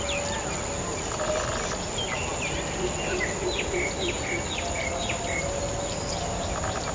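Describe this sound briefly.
Wetland field ambience.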